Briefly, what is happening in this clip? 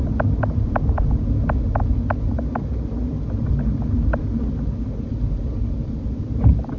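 Car driving along a street, heard from inside the cabin: a steady low rumble of engine and tyres on the road, with many small irregular ticks and clicks.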